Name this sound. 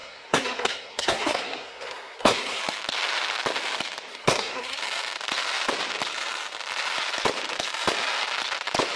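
fireworks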